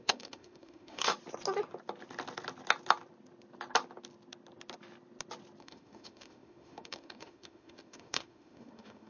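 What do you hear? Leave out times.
Scattered light clicks and taps of metal tweezers and small parts against the opened Samsung Galaxy Fold 3's frame and internal brackets, coming in irregular little clusters. A faint steady hum runs underneath.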